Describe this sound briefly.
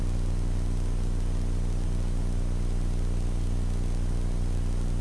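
Steady low drone of a Grumman Tiger's four-cylinder Lycoming engine and propeller in cruise flight, with an even hiss over it.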